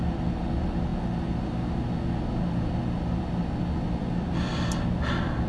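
A person's short, sharp breaths, three in quick succession near the end, over a steady low hum. The breathing comes with the strain of pushing a metal taper through a stretched septum piercing.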